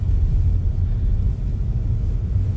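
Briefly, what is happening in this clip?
Steady low rumble of a Chevrolet car driving, engine and road noise heard from inside the cabin.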